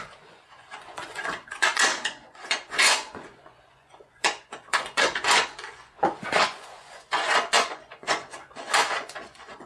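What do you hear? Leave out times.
Irregular metal clicks and knocks of a bicycle rear wheel's axle and coaster brake hub being fitted by hand into the frame's rear dropouts.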